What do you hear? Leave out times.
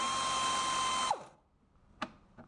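Pneumatic air ratchet spinning out half-inch bolts.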